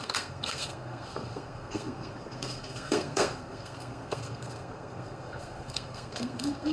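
Paper being cut out by hand: a few sharp snips and clicks, the loudest a quick pair about three seconds in, with a short run of lighter clicks near the end.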